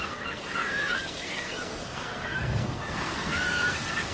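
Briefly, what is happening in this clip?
A large flock of birds calling, a dense chorus of many overlapping short honking cries.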